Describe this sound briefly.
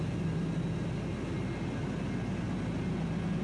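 Trains at a station platform: a steady low engine hum that shifts pitch a few times over continuous rumbling noise.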